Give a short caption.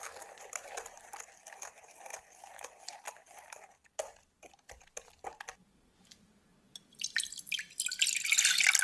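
A wire whisk beats egg yolks and sugar in a glass bowl.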